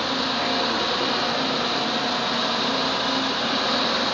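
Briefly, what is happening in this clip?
Claas Lexion 760 combine harvester's diesel engine running steadily as the machine drives on its front tracks.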